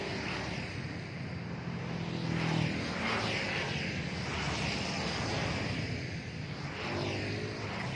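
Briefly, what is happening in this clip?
Road traffic passing one after another: motorbike and car engines rising and falling as each goes by, over a steady hum of traffic.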